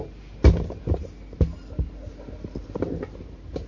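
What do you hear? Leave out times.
Irregular knocks, taps and bumps, some sharp, with rumbling handling noise over a faint steady hum.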